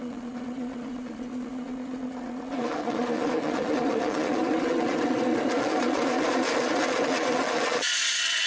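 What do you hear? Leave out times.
Drill press running with a large twist drill cutting through a steel bar, drilling the hole for a 3/4-inch tapped thread. It comes in several loud stretches with two short silent gaps between them, and a steady high whine sits over the cutting noise in the later stretches.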